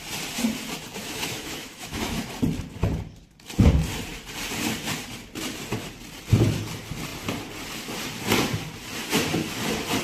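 Clear plastic bag around a boxed solar inverter rustling and crinkling as it is handled and pulled off, with a few dull bumps against the cardboard box and foam packing.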